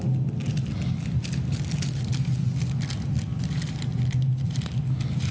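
A steady low hum, with light clicks scattered over it.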